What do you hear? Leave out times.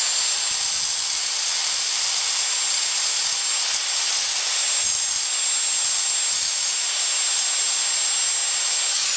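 Scattered clicks and knocks of an angle grinder being handled.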